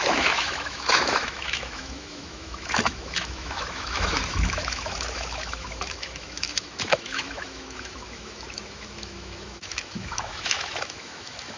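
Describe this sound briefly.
Shallow water sloshing, splashing and dripping as a cast net is hauled in and gathered up by hand.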